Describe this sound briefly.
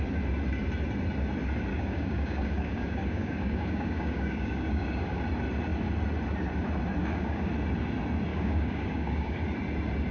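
Open gondola wagons of a long freight train rolling past at close range: a steady, loud rolling noise of steel wheels on the rails that runs on without a break.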